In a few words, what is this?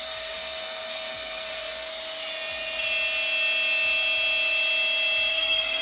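router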